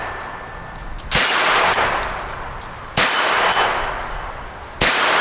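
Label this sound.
revolver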